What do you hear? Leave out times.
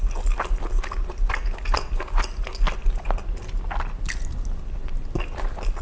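Close-miked mukbang eating sounds: wet chewing and biting of glass noodles in jajang sauce, full of sharp irregular mouth clicks. Underneath runs a steady low thumping, the eater's own heartbeat picked up loudly by the microphone.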